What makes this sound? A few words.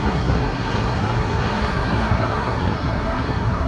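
vehicle engine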